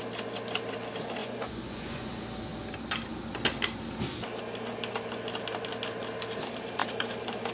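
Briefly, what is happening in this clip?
Hand screwdriver driving a screw through a metal brace into a wooden rail: irregular small clicks and ticks of the bit, screw and metal, over a steady low hum.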